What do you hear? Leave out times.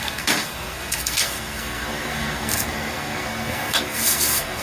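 A clear plastic pattern ruler and pencil handled on kraft paper: a few sharp taps and clicks.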